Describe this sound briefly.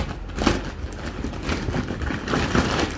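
Plastic courier mailer bag being handled and crinkled.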